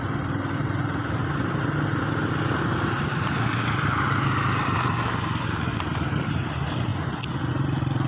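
A vehicle's engine running steadily on the move, a low hum under wind and road noise that swells a little midway.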